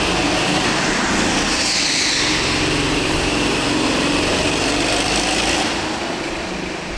berlin, werbellinstraße: kartbahn - the city, the country & me: indoor kart circuit
two young girls taking a few laps and having fun
the city, the country & me: august 22, 2010